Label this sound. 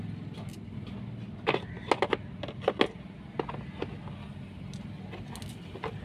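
sockets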